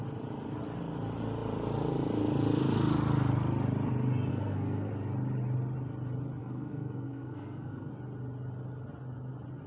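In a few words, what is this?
vehicle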